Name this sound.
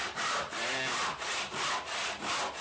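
handsaw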